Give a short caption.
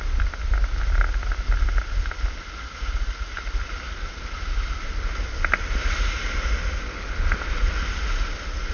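Wind buffeting a GoPro action camera's microphone on a downhill ski run, a steady low rumble.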